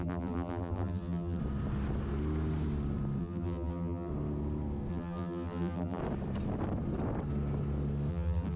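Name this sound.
outboard motor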